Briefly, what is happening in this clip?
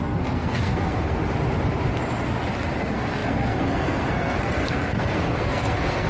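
City street background.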